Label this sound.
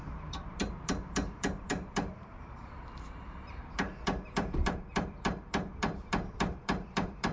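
hammer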